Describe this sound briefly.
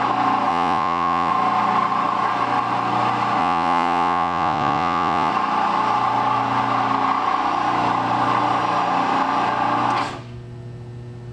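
Electric gear motor of a Ransome 1000 lb welding positioner running steadily as the pendant control drives the table.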